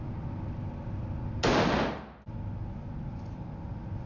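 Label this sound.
rifle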